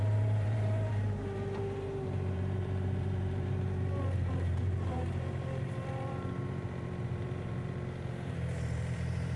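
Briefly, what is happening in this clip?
Farm machine's engine running steadily at a low hum, its speed changing a few times.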